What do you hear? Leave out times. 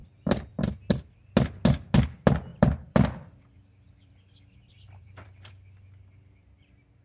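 Hammer driving nails by hand into cedar bevel siding.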